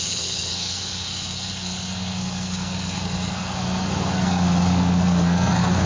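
A low, steady engine hum, like a motor vehicle, growing louder over the second half, over a constant high trill of insects.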